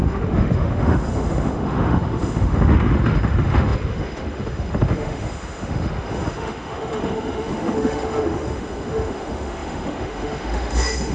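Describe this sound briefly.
ScotRail Class 156 diesel multiple unit, two units coupled, passing on departure with its underfloor diesel engines running and its wheels rumbling over the rails.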